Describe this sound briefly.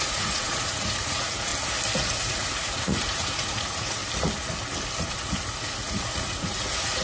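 Sliced onions sizzling in hot olive oil on high heat, being fried to a light brown while a silicone spatula stirs them with faint scrapes and taps.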